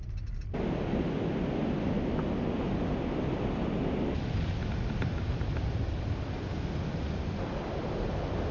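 Wind buffeting the microphone of a camera mounted outside a car driving along beach sand: a steady, rumbling rush that starts abruptly about half a second in.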